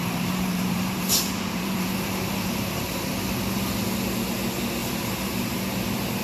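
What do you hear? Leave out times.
Heavy diesel truck engine running steadily at low speed, with other road traffic passing on a wet road.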